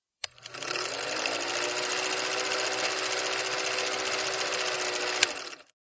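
Film projector running: a fast, steady mechanical clatter with a motor hum, starting with a click and stopping abruptly just after a second sharp click near the end.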